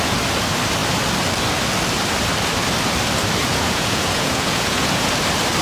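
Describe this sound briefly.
Steady rain falling on leafy trees, with wind moving the branches.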